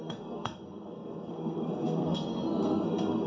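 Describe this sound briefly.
Hand-hammer blows on red-hot steel held in tongs on an anvil, curling over the stinger of a forged scorpion bottle opener.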